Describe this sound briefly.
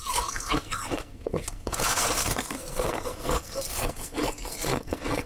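Thin sheet of ice being bitten and chewed: a dense, continuous crackling crunch of ice breaking between the teeth, with a few louder crunches from bigger bites.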